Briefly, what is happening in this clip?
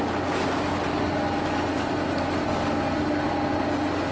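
Steady drone of the Natchan World high-speed ferry's diesel engines running while the ship is still moored before departure: an even hum with a few steady tones over a wash of noise.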